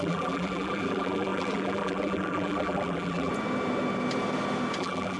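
Car engine running as the car pulls away slowly, heard from inside the cabin, with a thin steady whine above it and a few faint ticks.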